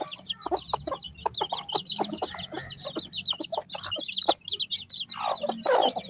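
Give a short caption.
A brood of chicks peeping continuously in high, rapid cheeps, with hens clucking lower among them now and then.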